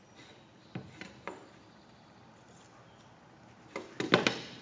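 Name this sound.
ruler on wood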